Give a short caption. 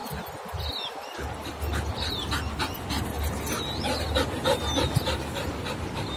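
A dog panting, with scattered light ticks.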